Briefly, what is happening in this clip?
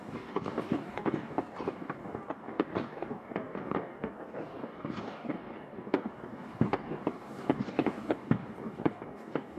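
Many fireworks going off at once, a dense, unbroken stream of overlapping bangs and crackles.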